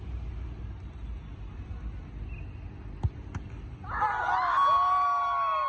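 A football kicked hard in a penalty shootout, one sharp thud about three seconds in, with a second, fainter knock just after. Then a group of players breaks into shouting and long, held cheering screams.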